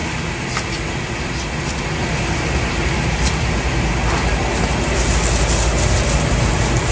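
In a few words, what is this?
cleaver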